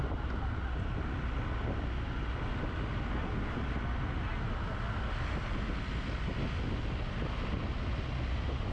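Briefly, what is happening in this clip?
A vehicle driving along a road, heard as a steady low rumble with wind rushing over the microphone.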